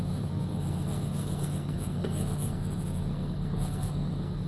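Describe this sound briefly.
Graphite pencil scratching across paper in irregular short sketching strokes, over a steady low hum.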